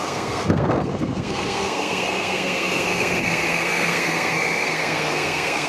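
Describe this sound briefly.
JR Yamanote Line electric commuter train pulling into the station platform. The sound builds as it approaches.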